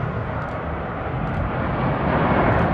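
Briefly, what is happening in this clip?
Jet engines of a heavy airliner passing.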